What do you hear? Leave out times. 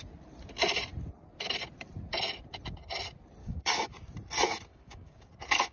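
Hook turning tool cutting a wooden bowl on a foot-powered pole lathe. It gives a burst of scraping and shaving on each downstroke of the treadle, in a steady rhythm.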